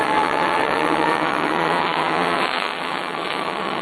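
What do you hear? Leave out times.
Dennis Lance bus under way, its Cummins 6CT diesel running with the whine of the ZF 4HP500 automatic gearbox, the whine's pitch rising and falling with speed.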